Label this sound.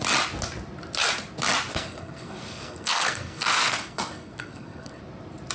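packing tape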